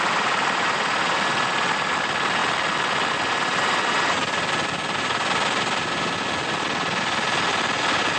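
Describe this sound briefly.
Helicopter running steadily, heard from inside the cabin: a constant, unbroken engine and rotor noise with a faint steady whine.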